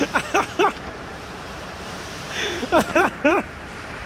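A person laughing in two short bursts, each a quick run of falling 'ha' sounds, over steady rain and wind noise.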